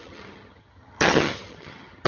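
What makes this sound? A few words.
firework cake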